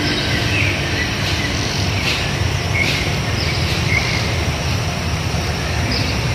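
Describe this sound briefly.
Outdoor ambience: a steady low background hum with faint, short high chirps now and then.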